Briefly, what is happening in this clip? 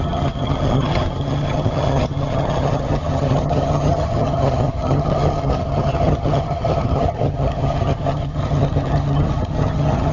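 Motorcycle engine running steadily at road speed, its note rising and falling slightly with the throttle, over a continuous low wind rumble on the microphone.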